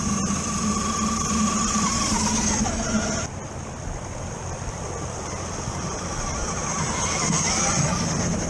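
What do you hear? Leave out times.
Electric motor and gear whine of a radio-controlled scale crawler truck driving.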